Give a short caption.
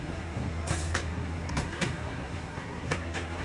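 Miniature amusement-park train running along its track: a steady low engine drone, with scattered sharp clicks and clacks from the wheels and cars rolling over the rails.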